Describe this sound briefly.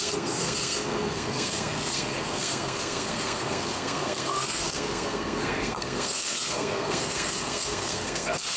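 Thin plastic shopping bags rustling and crinkling as they are handled, in a few short bursts.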